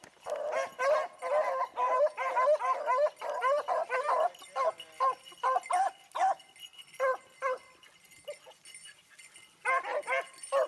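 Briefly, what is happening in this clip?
A pack of beagles baying as they run a rabbit's track, many voices overlapping.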